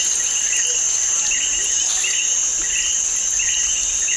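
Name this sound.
cricket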